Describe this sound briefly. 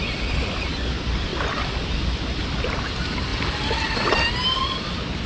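Strong wind buffeting the microphone, with small waves lapping at the riverbank.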